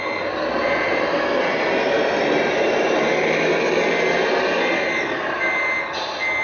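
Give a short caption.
Servonaut sound module of a 1/14-scale RC Volvo FH16 playing a truck engine with a reversing beeper: two runs of steady, evenly spaced beeps, the sign that the model is backing up. The engine sound rises and falls in pitch underneath, strongest between the two runs, with a few short sharp clicks.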